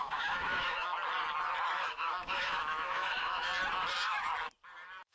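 Goose honking, one loud honk after another, cutting off about four and a half seconds in.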